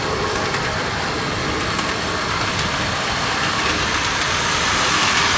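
A steady hiss that grows slowly louder and cuts off suddenly near the end.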